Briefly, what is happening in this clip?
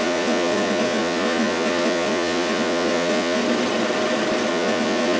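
Film projector running: a steady mechanical whir with one constant humming tone and a hiss over it.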